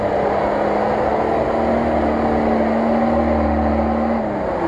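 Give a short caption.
Modified off-road SUV's engine running hard at high revs as the vehicle churns through a deep mud pit.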